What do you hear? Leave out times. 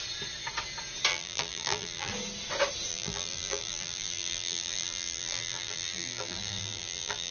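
Scattered clicks, knocks and rattles of cables and connectors being handled at the back of a CCTV DVR, over a steady high hiss.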